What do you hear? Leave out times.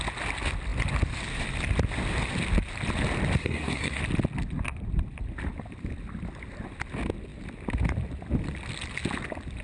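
Wind buffeting the microphone of a kayak-mounted camera, with water splashing around a surf kayak as it rides a breaking wave.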